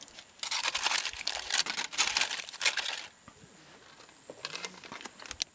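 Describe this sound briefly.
Packaging being crinkled and rustled by hand in irregular bursts, with a few light clinks.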